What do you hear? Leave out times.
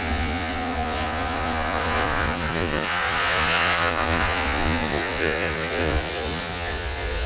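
Train running along the rails with a steady low rumble.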